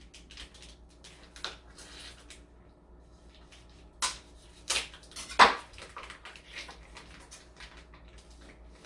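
Plastic packaging of a whole duck being slit with a knife and pulled open: light crinkling and scattered small clicks, with a few sharper knocks in the middle, the loudest about five and a half seconds in.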